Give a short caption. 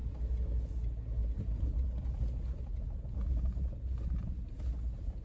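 Suzuki Jimny driving over a rutted dirt track in four-wheel drive, heard from inside the cab: a steady low rumble of engine and tyres.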